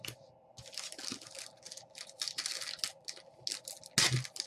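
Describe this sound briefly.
Trading cards and a plastic penny sleeve rustling and scraping as they are handled close to the microphone.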